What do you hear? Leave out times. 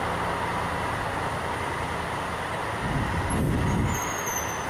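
Honda Africa Twin CRF1000L parallel-twin engine running at low speed in slow tunnel traffic, with steady traffic noise echoing off the tunnel walls.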